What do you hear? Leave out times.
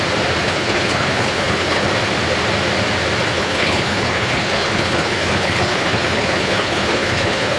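Fisher & Paykel AquaSmart top-load washer spinning its wash basket: a steady rushing noise with a faint hum running under it.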